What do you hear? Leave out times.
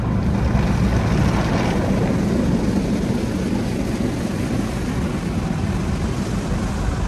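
Conveyor car wash tunnel running: a steady rumble of wash machinery with hissing water spray.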